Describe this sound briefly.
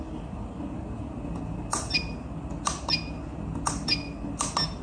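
Tactile push buttons clicking as they are pressed and released, over and over in short runs, with pairs of sharp clicks in quick succession. A faint steady low hum runs underneath.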